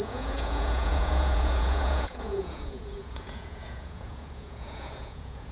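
Twin 12-volt clip-on dashboard fans running off the cigarette-lighter socket, a low whir with a click about two seconds in, after which the whir fades. A steady high-pitched hiss runs underneath.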